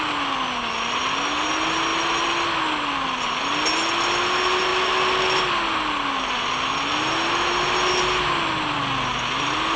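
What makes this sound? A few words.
grinder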